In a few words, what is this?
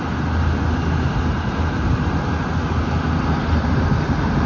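motor grader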